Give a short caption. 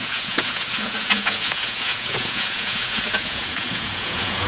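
Diced bacon sizzling on a very hot wood-fired steel fire plate, with a metal spatula scraping and clicking on the steel as it pushes the bacon around.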